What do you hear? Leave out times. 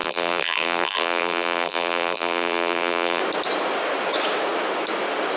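Computer mouse clicking: about a dozen short, sharp clicks at irregular intervals, several of them in quick pairs like double-clicks, over a faint steady hiss.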